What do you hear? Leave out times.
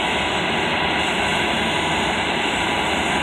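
Sikorsky S-92A helicopter's twin turboshaft engines running on the ground with the rotors turning: a steady turbine whine over an even rushing hiss.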